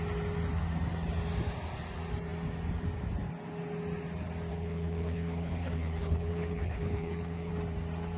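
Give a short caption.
New Holland E50-2C mini excavator's diesel engine running steadily while the machine slews round and works its boom. A higher tone comes and goes over the engine note.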